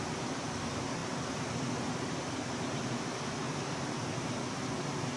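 Steady, even rushing background noise with nothing standing out from it.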